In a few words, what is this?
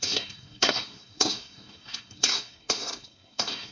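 spatula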